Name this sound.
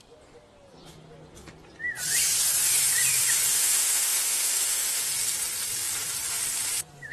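draining water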